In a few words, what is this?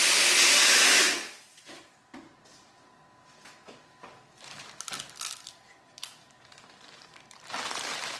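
blender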